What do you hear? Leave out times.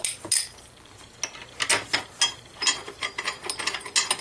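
Light metallic clicks and clinks of a new steel mower blade being handled and seated onto its blade adapter, in scattered taps and short rapid clusters.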